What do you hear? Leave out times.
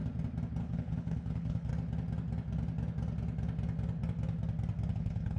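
Harley-Davidson Milwaukee-Eight 114 V-twin with an S&S 475C cam idling steadily through a Fuel Moto Jackpot 2-into-1 exhaust, a pulsing exhaust note in the first minute after a cold start.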